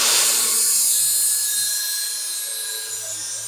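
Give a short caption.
Makita XAG04 cordless angle grinder running.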